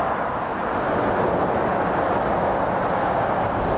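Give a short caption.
Steady noise of motorway traffic, lorries and cars passing at speed, mostly tyre noise that swells and ebbs slowly as vehicles go by.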